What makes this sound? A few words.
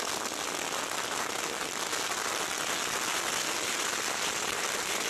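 firecrackers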